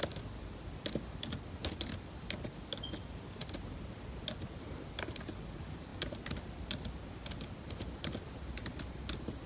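Typing on a computer keyboard: faint, irregular key clicks in quick runs with short pauses between them.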